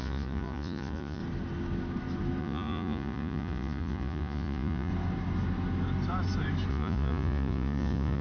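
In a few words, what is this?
car interior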